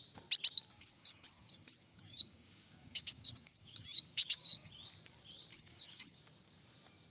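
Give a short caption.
A ruby-cheeked sunbird (kolibri daun) singing. It gives about eight phrases of quick, high, thin notes, each note sliding downward.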